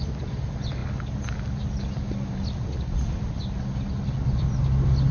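Scattered light clicks and taps, a few a second, over a steady low hum.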